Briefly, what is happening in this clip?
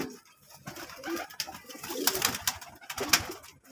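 Domestic pigeons cooing repeatedly in a loft, with several bursts of rapid wing flapping and feather rustling.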